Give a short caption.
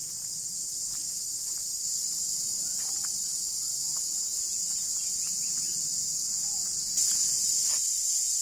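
Cicada chorus.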